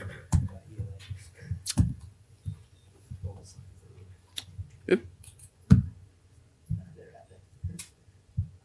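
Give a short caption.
Irregular clicks and knocks of a laptop being worked at a lectern, with a few heavier thumps among them.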